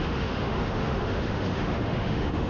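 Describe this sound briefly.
Steady rush of wind on the microphone, mixed with the roll of longboard wheels on the road at downhill speed.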